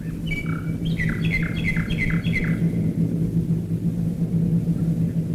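Common nightingale singing a phrase of a couple of clear notes followed by a quick run of repeated down-slurred notes, about three a second, in the first half. Beneath it runs the steady low drone of massed Wellington and Lancaster bomber engines flying overhead.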